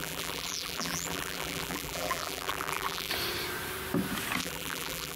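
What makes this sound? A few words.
fishing gear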